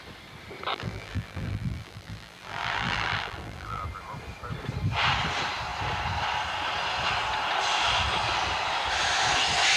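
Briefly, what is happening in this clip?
Norfolk & Western class J 4-8-4 steam locomotive 611 running at speed, heard mostly as loud steam hissing and exhaust noise.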